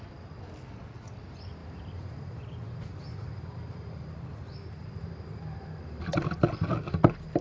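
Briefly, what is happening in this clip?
A pestle knocking and working in a mortar that holds liquid dipping sauce.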